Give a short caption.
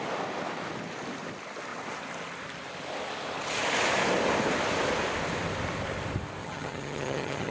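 Sea waves washing onto the shore, with wind buffeting the microphone. Three louder waves surge in.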